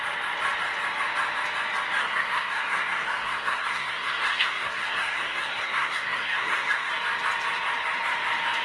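Model trains running on layout track: a steady rolling rattle of small wheels and motors on the rails, with light clicks throughout.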